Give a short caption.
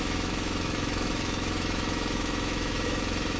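Small engine aboard a fishing boat running steadily at an even speed, with no change in pitch or loudness.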